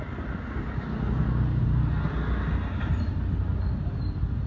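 Low rumble of a motor vehicle's engine going by. It grows louder about a second in and stays up.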